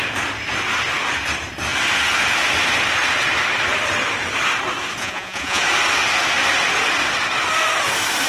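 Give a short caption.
Freight train's loaded container flat wagons rolling past, wheels clattering over the rail joints with faint wheel squeal.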